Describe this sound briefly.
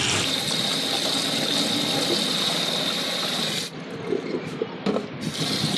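Tap water running into a stainless steel bowl of glutinous rice while a hand swishes the grains to wash them.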